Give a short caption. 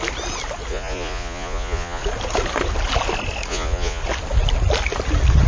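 Small waves lapping and splashing against a rocky lakeshore.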